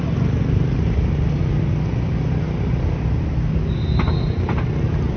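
Street traffic: motor scooter engines running as they pass close by, over a steady traffic rumble. About four seconds in, a brief high steady tone sounds, followed by a few sharp clicks.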